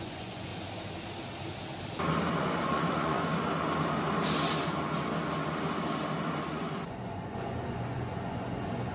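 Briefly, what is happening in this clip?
Steady mechanical hum and rumble of workshop noise, which jumps abruptly in level and tone several times. Two short high squeaks sound in the loudest middle stretch.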